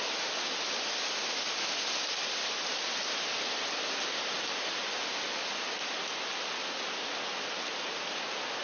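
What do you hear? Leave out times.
Wind rustling through the leaves and branches of the woods, a steady hiss that swells and eases gently.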